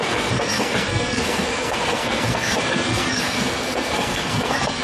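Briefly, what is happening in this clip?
East Coast Class 91 electric locomotive and its Mark 4 coaches running past.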